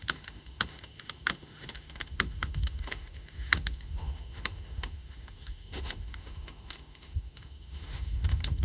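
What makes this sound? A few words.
drain pipe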